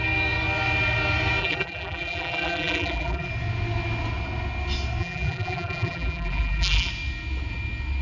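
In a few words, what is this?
freight train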